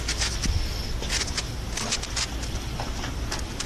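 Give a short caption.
Footsteps on a concrete floor.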